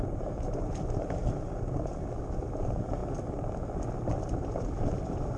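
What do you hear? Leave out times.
Mountain bike rolling over a dirt track, heard from a handlebar-mounted camera: a steady low rumble of wind on the microphone and tyres on the ground, with occasional faint clicks.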